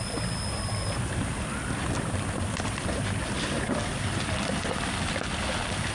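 Steady sizzling hiss from an omelet cooking in a lidded pan over a wood fire, with a few sharp crackles; the loudest crack comes about five seconds in.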